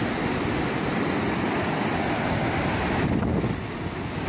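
Wind buffeting the microphone in a low, irregular rumble, over the steady wash of breaking surf.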